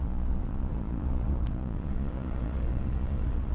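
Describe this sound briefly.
Steady road traffic noise from cars and buses passing on a multi-lane city road, heard from a moving bicycle with heavy low rumble.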